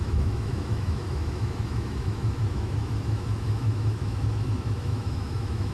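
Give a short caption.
City bus engine and road noise heard from inside the passenger cabin while it drives.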